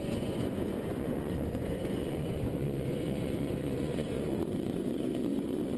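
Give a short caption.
2001 KTM 380 MXC single-cylinder two-stroke dirt bike engine running hard, heard from on board. Its pitch climbs and drops again and again as the rider accelerates and shifts.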